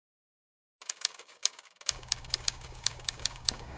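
Typewriter keys striking in a quick, uneven run of about four clicks a second, starting about a second in, as a title is typed out letter by letter. A low steady hum joins under the clicks about two seconds in.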